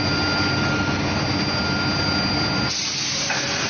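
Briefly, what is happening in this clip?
Induction heat-treatment line for steel bars running.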